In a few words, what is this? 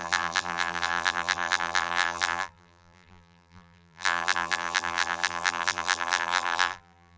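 sewing machine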